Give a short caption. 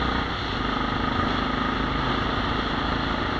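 Motorcycle engine running steadily under way, heard from on board with road and wind noise.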